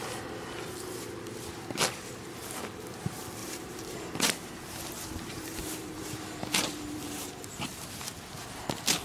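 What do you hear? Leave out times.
Spade digging into grassy turf and soil.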